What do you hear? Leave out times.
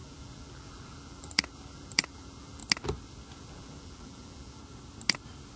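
Computer mouse clicking.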